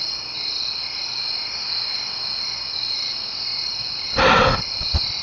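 A man's single heavy sigh about four and a half seconds in, over faint steady insect chirring.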